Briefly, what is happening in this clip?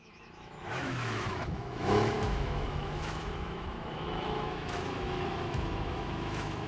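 Birds chirping.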